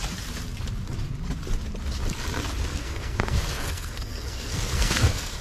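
Stuffed black plastic garbage bags rustling as they are shoved up into a box truck's cargo area, with a few knocks against the load and a low rumble.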